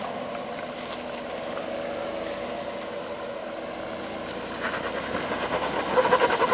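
Jeep Wrangler JK engine running as the Jeep crawls up a rocky climb. It grows louder about four and a half seconds in, then pulses rapidly, about eight times a second, near the end.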